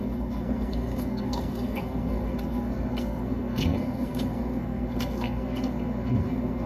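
Close-up mouth sounds of a man chewing a mouthful of burger: wet squelches and scattered smacks, over a steady low hum.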